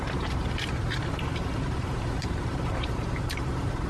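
Steady low rumble of a car idling, heard inside the cabin, with a few faint clicks and sips as an iced coffee is drunk from a plastic cup.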